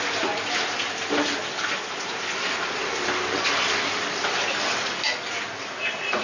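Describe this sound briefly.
Clinks and scrapes of steel serving tongs and bowls against large steel cooking pots as food is dished out, over a steady hiss of kitchen noise and faint voices.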